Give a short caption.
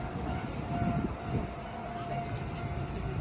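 Electric train cars moving along depot tracks.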